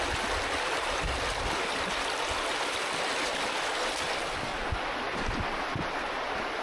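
Shallow mountain river running over stones, a steady rush of water, with a few soft low thumps.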